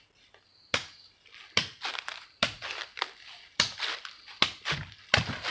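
Dry bamboo leaf litter crunching under a series of sharp strikes, roughly one a second.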